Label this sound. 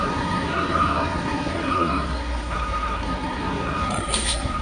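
dump truck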